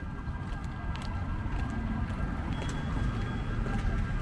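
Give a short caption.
Street traffic: a low rumble of motor vehicles that grows gradually louder, with a few faint clicks.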